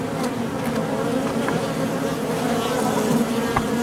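Honeybees buzzing in a steady hum whose pitch wavers slightly. These are angry guard bees flying close around the microphone.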